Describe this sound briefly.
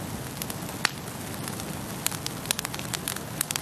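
Wood fire crackling in a fireplace.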